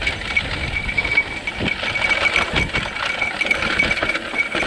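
Mountain bike riding fast down a dry dirt trail: a steady rumble of tyres on the dirt and wind on the camera, with rattling over bumps, a couple of harder knocks about one and a half and two and a half seconds in, and a steady high-pitched whine.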